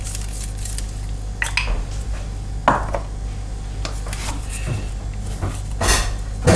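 Kitchen handling sounds: about five short clinks and knocks of containers and utensils being picked up and set down beside a roasting tray, the loudest near the end, over a steady low hum.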